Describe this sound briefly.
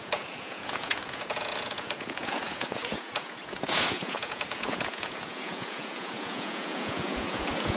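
Crackling frost: a dense, continuous crackling and snapping over the rush of wind in trees.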